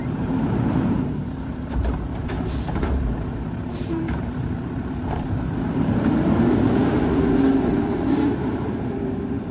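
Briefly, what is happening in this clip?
Mack LEU garbage truck with a McNeilus Atlantic front-loader body working at the curb. Its diesel engine revs up and settles back several times, with two longer rises, as it drives the hydraulics of the cart-grabbing arm. Short air-brake hisses and knocks come in between.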